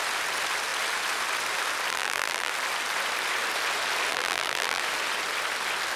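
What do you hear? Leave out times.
Large audience applauding.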